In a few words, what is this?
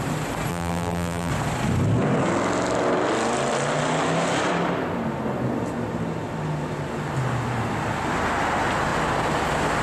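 car engine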